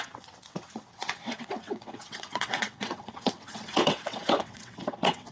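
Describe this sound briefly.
Cardboard boxes and plastic wrap handled while unpacking: rustling and scraping of cardboard with scattered sharp knocks and taps.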